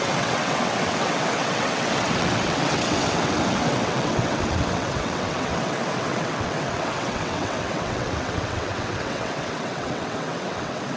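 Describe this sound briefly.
Ocean surf breaking and washing in among rocks.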